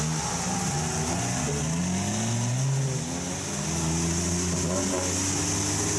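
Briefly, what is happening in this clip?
Several car engines accelerating past one after another on a wet road, their notes rising in pitch as each car pulls away.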